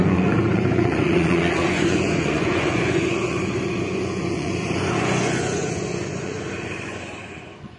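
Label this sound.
motor vehicle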